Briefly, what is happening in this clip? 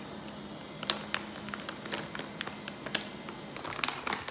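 Plastic food packaging crinkling and rustling as it is handled, with knocks and clicks from a plastic container on a countertop.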